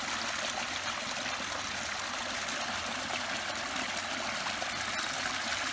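Small flow of water running and trickling steadily.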